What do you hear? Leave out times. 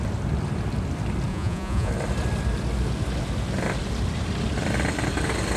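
Street traffic running past, with a steady engine rumble and a horn toot among the vehicles. Under it is the sizzle of beaten egg frying in a wok of hot oil.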